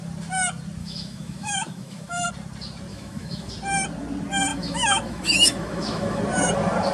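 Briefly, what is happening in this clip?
Baby macaque crying.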